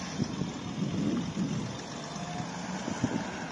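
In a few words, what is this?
car engine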